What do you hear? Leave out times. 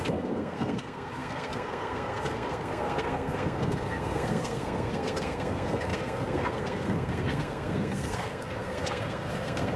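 Diesel locomotive working a train, a steady engine sound with occasional sharp clicks from the wheels on the rails.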